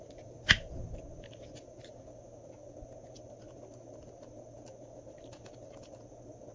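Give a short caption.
Slime being handled and squeezed: scattered small sticky clicks and pops.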